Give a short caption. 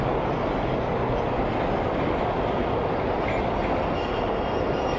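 Elevated subway train running along a steel viaduct: a steady, unbroken rumble with faint high wheel squeals now and then, heard through a window opened a crack.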